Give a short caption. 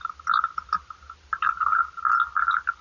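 A thin stream of water poured into a glass pitcher of loose green tea leaves.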